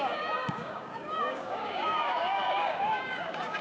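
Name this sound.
voice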